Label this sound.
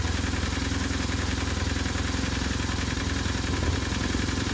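motorcycle engine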